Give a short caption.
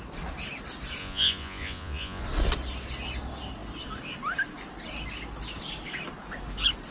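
Wild birds at a feeder calling with many short chirps and rising whistles, scattered and irregular. A few sharp knocks come through.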